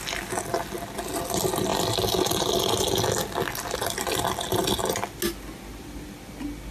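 Water running unevenly into a glass measuring jug packed with water-soluble packing peanuts, stopping about five seconds in with a single sharp click.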